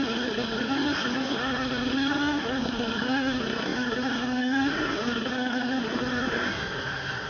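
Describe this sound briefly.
Dirt bike engine riding a trail under constantly changing throttle, its note rising and falling.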